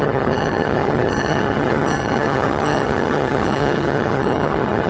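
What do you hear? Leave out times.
Amtrak passenger train with Amfleet coaches pulling into the station and rolling past, a steady heavy rumble of wheels on rail with scattered clacks and squeals.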